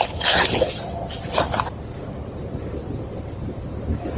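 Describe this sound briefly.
Hands handling a plastic car-stereo mounting frame with an aluminium trim strip: light clicks and rustles.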